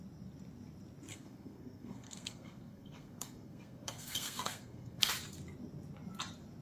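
Aluminium foil crinkling as a large roll is set down on it: a rustle a little past three and a half seconds in, then a sharp crackle about a second later, the loudest sound. Faint chewing and mouth clicks before that.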